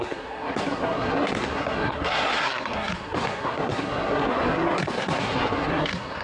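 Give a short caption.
Fireworks display: aerial shells bursting with repeated sharp bangs at uneven intervals over a dense crackling from the exploding stars.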